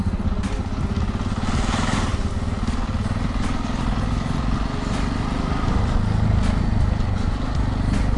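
Motorcycle engine running steadily under way, a low pulsing drone with an even hiss of wind and road noise over it.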